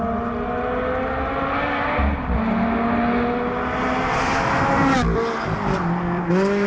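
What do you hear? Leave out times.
Ferrari 360's 3.6-litre V8 accelerating hard.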